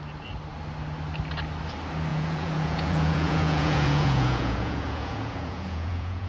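Ambulance driving past at close range. Its engine hum and tyre noise build to a peak about three and a half seconds in, then ease off as it pulls away.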